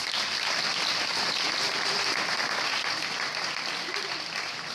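Audience applauding, tapering off toward the end.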